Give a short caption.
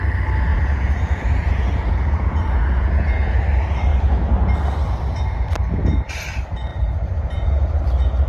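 Diesel freight trains passing.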